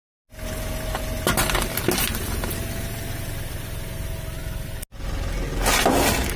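A car tyre rolling over and bursting a packet of white liquid, giving two sharp pops about a second and a half and two seconds in, over the low hum of the car. After a cut, the tyre crushes a bag of chips with a louder crackling crunch about six seconds in.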